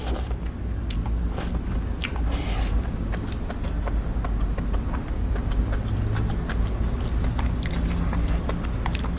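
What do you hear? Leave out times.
Close-miked eating of instant noodles and enoki mushrooms: steady wet chewing.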